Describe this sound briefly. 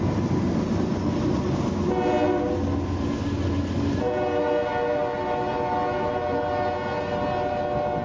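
Union Pacific freight locomotive's air horn sounding as it passes.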